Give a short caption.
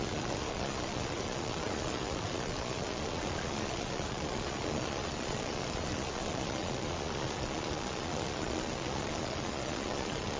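Shallow, rocky mountain stream rushing over stones.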